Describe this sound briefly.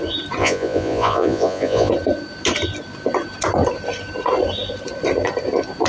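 Wooden spoon stirring a thick tomato stew in a stainless steel pot: faint wet squelching with irregular soft knocks of the spoon against the pot.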